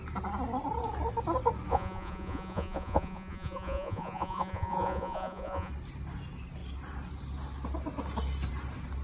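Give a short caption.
A backyard flock of chickens clucking on and off as they feed, with many small clicks throughout.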